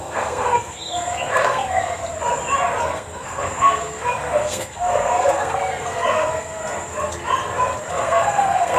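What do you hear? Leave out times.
Domestic animals calling: an unbroken run of wavering cries that rise and fall in pitch.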